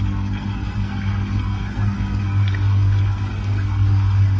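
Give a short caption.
A steady low hum with a faint wash of sea water around the rocks.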